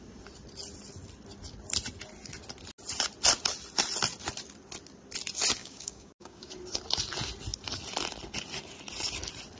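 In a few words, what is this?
paper tearing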